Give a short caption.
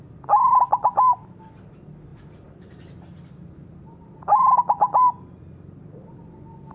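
White zebra dove (perkutut) singing.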